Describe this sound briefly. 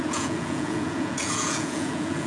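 Utensils scraping and clicking against a wok while rice vermicelli is stir-fried, in short irregular strokes over a steady low roar.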